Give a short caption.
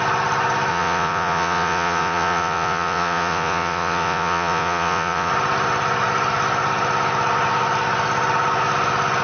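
Komatsu 3D84 three-cylinder diesel engine of a PC20 mini excavator running and smoking heavily, an engine with low power, black smoke and hard starting.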